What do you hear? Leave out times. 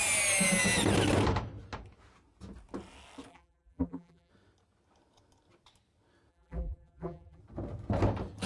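Power drill driving screws through a wooden sauna backrest into the wall panel.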